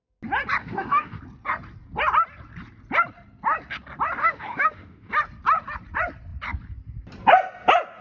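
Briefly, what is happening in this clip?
Keeshond barking over and over.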